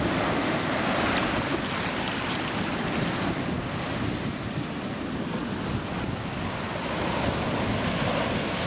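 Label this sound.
ocean waves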